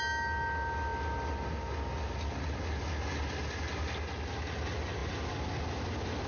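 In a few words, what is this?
diesel locomotive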